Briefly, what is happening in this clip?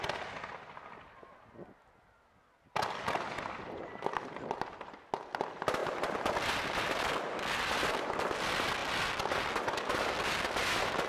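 Aerial fireworks.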